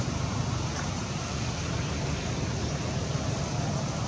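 Steady rushing background noise with no distinct events, heaviest in the low range.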